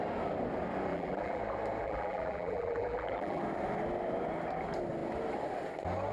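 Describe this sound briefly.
Off-road 4x4 engines, mostly a UAZ-469's, revving hard and rising and falling in pitch as the wheels churn through deep mud, in a run of short clips that cut abruptly from one to the next.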